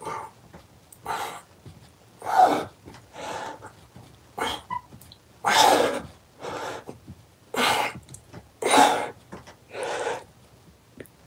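A man breathing hard with exertion while doing dips, one sharp, noisy breath about once a second.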